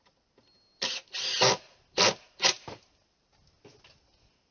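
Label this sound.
cordless drill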